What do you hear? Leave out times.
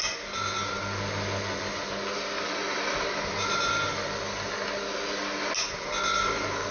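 Electric hand mixer running steadily, its beaters churning a thick mixture in a stainless steel bowl, with about five sharp metal knocks as the beaters strike the bowl.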